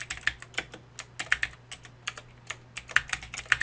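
Computer keyboard typing: a quick, irregular run of keystrokes, about six clicks a second.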